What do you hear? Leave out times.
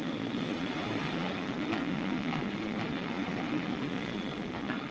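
Heritage railway train running along the track: a steady rumble with the clickety-clack of wheels over the rail joints.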